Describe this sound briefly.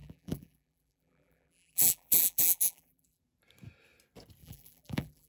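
Small handling noises from a diecast toy car body and thin metal plates: scattered clicks and taps as they are picked up, pressed and set down on the cutting mat.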